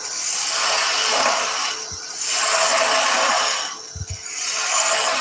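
Spindle gouge cutting into a wooden spindle blank spinning on a wood lathe: three cutting passes, each about a second and a half long, with short pauses between them. The lathe's steady hum runs underneath.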